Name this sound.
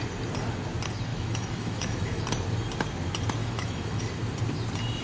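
hammer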